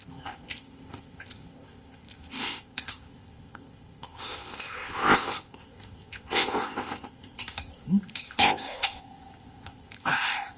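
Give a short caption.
A person eating ramyeon noodles and dumplings close to the microphone: chewing and wet mouth sounds with scattered sharp clicks and a few louder short bursts.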